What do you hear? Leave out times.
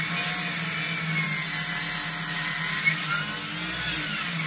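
Electric power saw ripping a birch log lengthwise, the blade under heavy load, making the cut smoke. The motor runs steadily, and its whine dips and recovers as the log is pushed through, with a few sharp ticks.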